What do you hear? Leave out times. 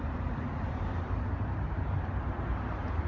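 Mercedes S63 AMG engine idling with a steady low hum.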